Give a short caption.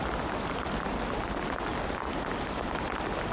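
Rain pattering steadily: irregular sharp drops over a soft, constant hiss.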